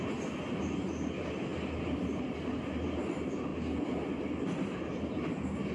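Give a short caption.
Metro train running between stations, heard from inside the passenger car: a loud, steady running rumble of the car on the rails in the tunnel.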